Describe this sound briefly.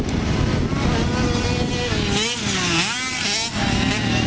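Motocross dirt bike engines revving on a track, their pitch repeatedly rising and falling with the throttle and gear changes, over a steady low engine drone.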